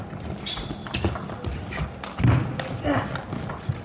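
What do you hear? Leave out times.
Table tennis doubles rally: the ball ticking off rackets and table.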